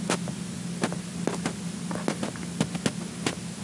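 Stylus tapping on a drawing tablet during handwriting: irregular sharp clicks, a few each second, over a steady hum.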